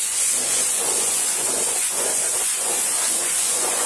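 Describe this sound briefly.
High-pressure washer jet spraying a truck's tyre and wheel rim: a steady, hard hiss of water.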